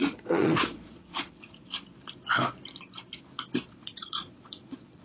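A person chewing a crunchy chocolate cookie with vanilla cream filling: irregular crunches, the louder ones about half a second in and about two and a half seconds in, thinning to small scattered crackles.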